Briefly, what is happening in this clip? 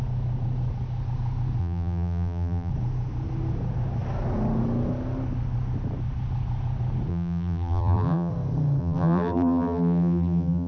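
The engine of the car being driven runs low and steady at cruising speed.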